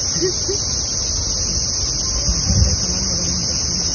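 Steady, high-pitched hiss of a summer cicada chorus, unchanging throughout, with faint voices in the background.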